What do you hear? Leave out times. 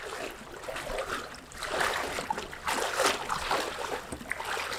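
Floodwater splashing and churning in uneven surges as a person wades through it, pushing a small plastic boat whose hull slides through the water.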